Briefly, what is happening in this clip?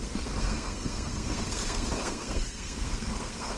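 Mountain bike riding fast down a dirt trail, heard from an on-board action camera: a continuous rumble of tyres and wind on the microphone, with scattered knocks and rattles from the bike over bumps.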